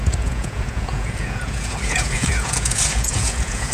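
Empty autorack freight cars rolling past, with a low rumble and, from about two seconds in, a run of clicks from the wheels crossing rail joints.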